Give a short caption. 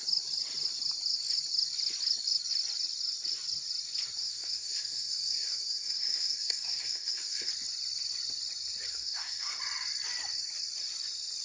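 Steady, high-pitched chorus of insects trilling, with one fast pulsing trill over a continuous higher hiss.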